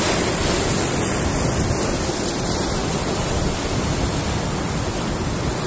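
Sea surf breaking and washing over shore rocks: a steady, even rushing.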